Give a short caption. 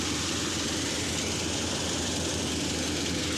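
New Holland combine harvester running at work cutting rice: a loud, steady drone of its engine and threshing machinery.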